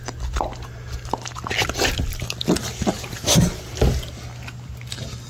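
Shiba Inu sniffing and snuffling at close range, a series of short quick sniffs, the loudest about three seconds in.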